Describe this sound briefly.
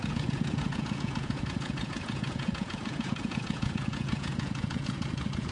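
Kubota two-wheel walking tractor's single-cylinder diesel engine chugging steadily as it hauls a loaded trailer through deep mud ruts, growing fainter as it pulls away.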